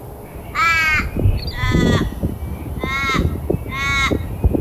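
A crow cawing four times, each call a harsh caw about half a second long, roughly a second apart, over a low, uneven rumble.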